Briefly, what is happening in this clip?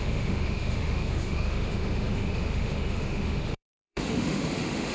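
Scania K230UB single-deck bus's diesel engine running steadily, heard from inside the passenger cabin as the bus drives. After a sudden cut and a moment of silence, heavy rain hisses and the bus's engine is heard from the kerb as it pulls away.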